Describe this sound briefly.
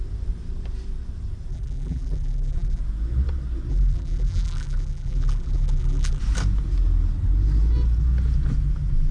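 Steady low rumble of car traffic.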